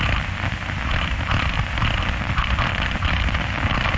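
Steady crackling hiss with fine pops, the surface noise of an old optical film soundtrack.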